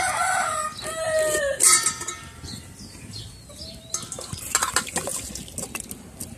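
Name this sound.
rooster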